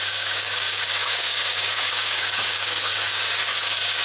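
Floured cod pieces frying in very hot oil in a pan: a steady sizzle with faint crackles.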